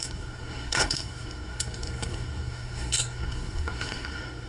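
Flush cutters snipping a PLA filament spike with a sharp snap about a second in, then a metallic clink just after three seconds as the cutters are laid on a metal work plate.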